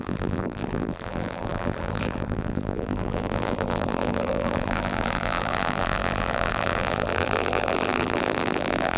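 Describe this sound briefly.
Road traffic: cars and lorries passing one after another, their noise swelling and fading as each goes by, over a steady low rumble, with some wind on the microphone.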